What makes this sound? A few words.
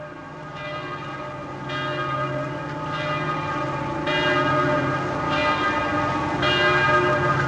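bell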